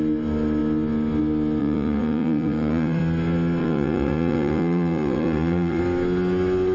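2008 Kawasaki Ninja 250R's parallel-twin engine running under load, heard from on the bike at speed. The revs hold fairly steady at first, then climb steadily from about halfway as the bike accelerates out of a corner onto the straight.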